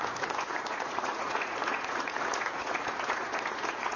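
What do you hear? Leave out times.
A room of people applauding, many hands clapping at once.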